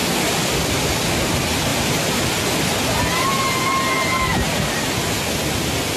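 Waterfall pouring down a steep rock face into a pool: a loud, steady rush of water. About three seconds in, a high held tone rises over it for about a second.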